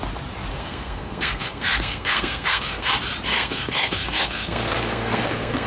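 A manual blood-pressure cuff being pumped up with its rubber bulb: a quick run of short airy puffs, about four a second, for some three seconds. This is the cuff inflating around the arm until it feels tight.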